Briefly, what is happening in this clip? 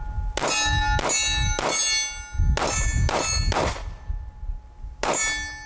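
A SIG Sauer P226 Legion SAO 9mm pistol fired in quick strings of two to five shots, several dozen in all. Steel targets ring out with a sustained metallic ding after many of the hits.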